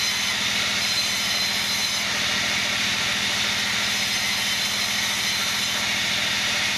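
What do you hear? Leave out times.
Sawmill band saw running steadily as kenanga wood is fed through it and ripped into strips: a constant machine drone with a low hum, unchanged throughout.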